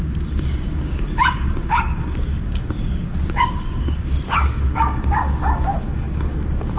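Dog barking: short, sharp barks, singly or in pairs at first, then a quick run of four or five about four and a half seconds in, and one more near the end, over a steady low rumble.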